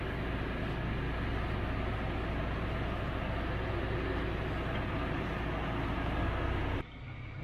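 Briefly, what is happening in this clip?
Off-road 4x4 engine running at idle while crawling slowly over a rough dirt trail, with steady drivetrain and tyre noise.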